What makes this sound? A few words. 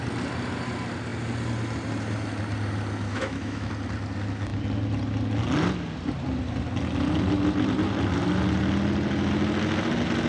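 truck engine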